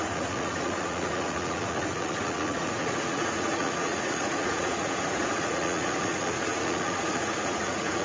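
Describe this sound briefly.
Metal lathe running at a steady speed, its chuck spinning: an even mechanical hum and hiss that holds without change.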